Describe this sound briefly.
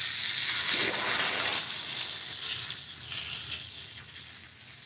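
Thin jet of water from a hose's trigger spray nozzle hissing and splattering on a concrete sidewalk, washing off grass clippings. The sound shifts in strength as the jet is moved.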